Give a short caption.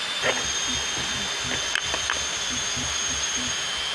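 A spoon clicking and scraping against a small metal pan as garlic is mashed into butter.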